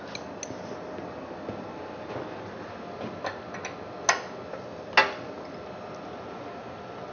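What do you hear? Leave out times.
Irregular metallic clinks and knocks of hand tools on the steel head of a Dake press as a badly bent, square-headed pulley bolt is worked loose, with short clusters of clinks scattered through.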